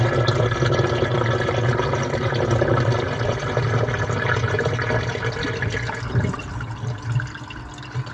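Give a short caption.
Water rushing and sloshing in a washing machine drum, heard from inside the drum.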